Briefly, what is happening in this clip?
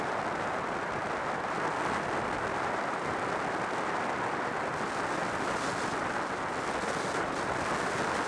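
Steady wind rush and road noise of a motorcycle cruising at highway speed, heard through a helmet-mounted camera's microphone.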